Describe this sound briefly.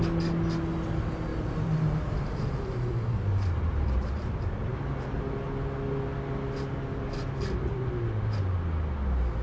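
In-cabin sound of a Renault Clio RS 200's 2.0-litre four-cylinder engine at speed on track, with tyre and wind noise.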